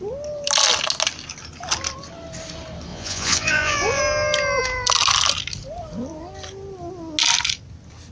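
Several cats meowing, each call rising and falling in pitch, with one longer drawn-out meow in the middle. Three short, loud rattles of dry kibble dropped by hand into plastic cups come about half a second in, just past the middle and near the end.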